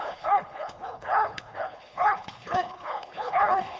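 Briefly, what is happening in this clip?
A pack of English hounds barking at a treed bear.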